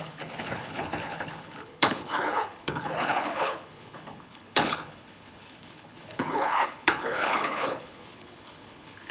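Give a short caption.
Steel ladle stirring dal in a metal pan over a gas flame.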